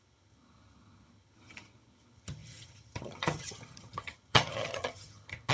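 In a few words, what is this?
tape glider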